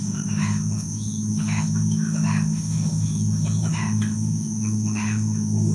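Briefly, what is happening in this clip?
Chickens clucking in short, scattered notes over a steady high-pitched insect drone and a low steady hum.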